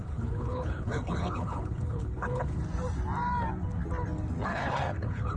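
Geese honking several times, separate arched honks a second or two apart, amid a crowd of waterfowl.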